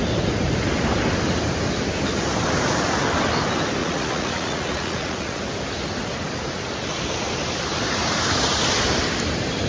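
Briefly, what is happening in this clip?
Ocean surf breaking on the beach.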